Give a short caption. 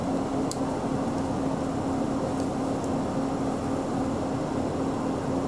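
City bus diesel engine idling while the bus stands still, a steady hum heard from inside the cabin, with a couple of faint ticks.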